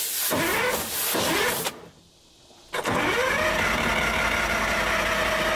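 A DROTT excavator's diesel engine is cranked by its starter without catching. A first stretch ends about two seconds in, and after a pause of about a second a longer crank begins whose whine rises and then holds steady, cutting off just before the end. The crew puts the engine's failure to start down to it not getting enough fuel.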